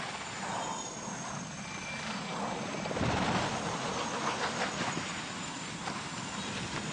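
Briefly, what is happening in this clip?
Military transport helicopter's rotor and turbine noise as it hovers low over the ground.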